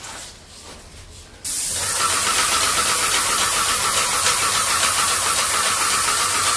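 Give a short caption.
Paint sprayer spraying paint onto a wall.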